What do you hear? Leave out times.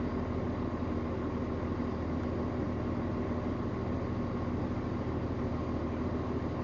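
Class 172 Turbostar diesel multiple unit arriving at a platform, its diesel engines giving a steady hum.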